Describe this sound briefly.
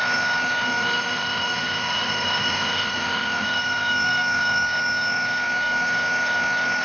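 CNC router spindle running with a steady high whine while its bit carves a relief into a wooden block, over a steady hiss of cutting.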